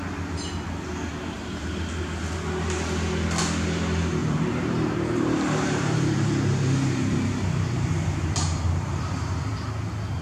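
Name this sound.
motor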